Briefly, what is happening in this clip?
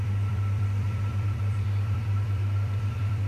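Steady low machine hum, like a kitchen appliance or fan running, with a faint thin whine above it.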